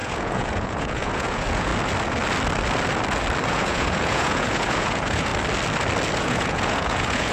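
Steady rushing noise of wind and tyres picked up by a phone microphone in a moving car.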